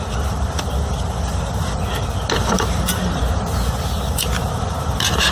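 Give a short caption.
Small scissors snipping off loose yarn tails.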